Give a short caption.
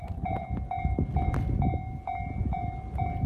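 Limited express Ariake, a JR Kyushu 787-series electric train, approaching and passing close by.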